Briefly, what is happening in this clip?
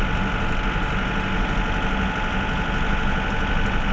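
Engine and road noise of a vehicle driving along a highway, heard from inside the cab: a steady low drone.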